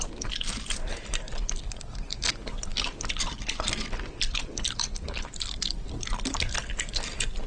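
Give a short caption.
Close-miked eating of spicy sea snails: wet sucking and lip-smacking as the meat is drawn from the shells, with chewing, heard as a steady run of short, sharp clicks.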